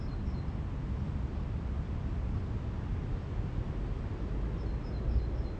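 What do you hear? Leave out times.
Steady rushing outdoor noise, heaviest in the low end.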